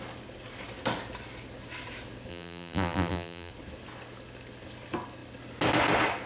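Silicone spatula stirring and scraping a flour-and-oil roux in a stainless steel skillet, over a faint sizzle from the pan. A few light taps come first, then two louder scraping strokes near the end.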